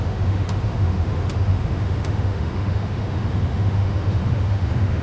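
Steady low hum of an Airbus A320 full flight simulator cockpit. Over it, a few faint clicks about a second apart in the first couple of seconds as overhead-panel pushbutton switches are pressed to put out their white lights.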